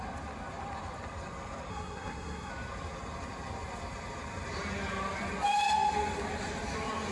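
Great Western Castle-class steam locomotive Earl of Mount Edgcumbe sounding one short, loud blast on its whistle about five and a half seconds in, over the low rumble of the approaching train.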